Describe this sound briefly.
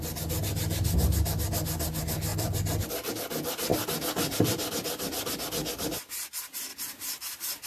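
Sandpaper rubbed by hand over an aluminium grinder housing in quick, even strokes.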